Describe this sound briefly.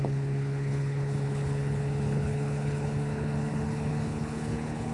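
Small motorboat's engine running steadily.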